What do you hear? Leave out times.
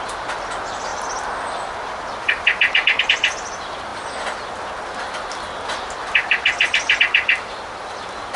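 Steady hiss of rain with a songbird singing over it.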